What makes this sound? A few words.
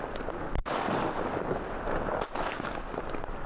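fireworks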